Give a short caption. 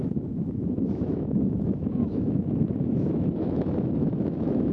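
Wind buffeting the microphone, a continuous low rumble that swells and eases slightly in gusts.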